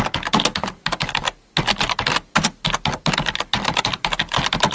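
Typing on a keyboard: quick runs of clicking keystrokes broken by short pauses, about five runs in all.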